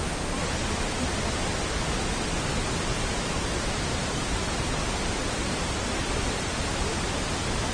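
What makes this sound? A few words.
noise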